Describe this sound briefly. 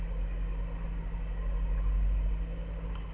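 Steady background hum and hiss with no distinct events: the room tone of the narrator's microphone during a pause, with a low steady electrical hum underneath.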